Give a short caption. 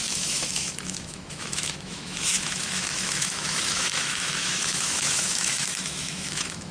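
Sheets of thin gift-wrap tissue paper rustling and crinkling as hands spread and smooth them out. The crinkling comes and goes, with short pauses between handlings.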